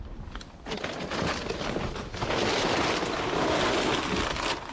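Cardboard boxes and plastic snack bags being rummaged through and handled, a crinkling, rustling noise that comes and goes in loudness.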